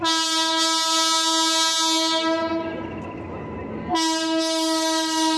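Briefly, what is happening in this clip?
Electric locomotive's horn sounding in four blasts as the train approaches.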